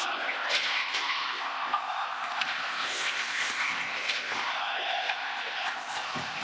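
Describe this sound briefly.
Spectators' and players' voices calling out across an indoor ice rink during hockey play, with occasional sharp knocks of puck and sticks against the boards.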